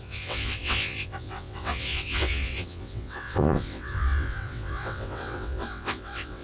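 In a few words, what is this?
metal rod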